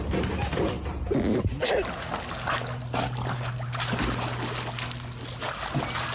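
Loud shouts and a few sharp knocks for about two seconds. Then water splashing and sloshing in a swimming pool as dogs paddle and climb out, with brief voices near the end.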